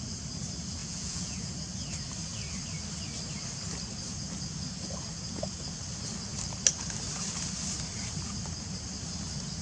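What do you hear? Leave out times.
Steady high-pitched insect chorus over a low background rumble.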